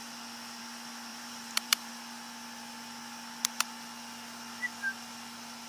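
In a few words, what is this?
machine hum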